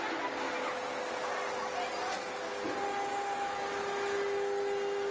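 Forging press machinery running steadily: an even rushing noise with steady humming tones, and a higher whine that joins about three seconds in.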